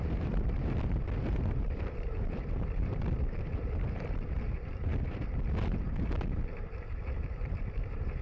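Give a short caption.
Heavy wind buffeting on the microphone of a bicycle-mounted rear-facing camera while riding at speed, with low road rumble and a few sharp knocks.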